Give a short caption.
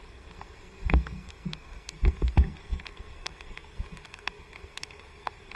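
Whitewater rapids rushing.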